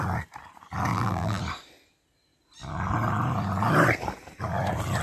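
Dog growling in play while tugging and shaking a rope toy: a string of rough, low growls in bursts, with a short break about two seconds in.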